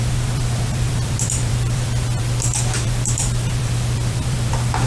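Computer mouse clicking a handful of times, short sharp clicks, mostly in quick pairs, between about one and a half and three and a half seconds in, over a steady low hum.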